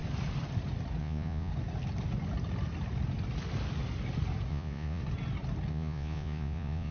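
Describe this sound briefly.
Motorboats running as they pass by, a steady low rumble mixed with water wash and wind noise on the microphone.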